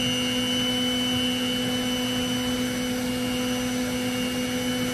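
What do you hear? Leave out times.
CNC vertical milling machine engraving a snowmobile clutch weight. The spindle runs with a steady whine of several held tones over a hiss of coolant spraying on the cutter.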